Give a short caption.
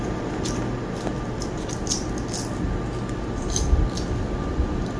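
Scissors snipping through soft silicone thermal pad on its plastic backing film: a scattered series of short, quiet snips and clicks, with light handling bumps.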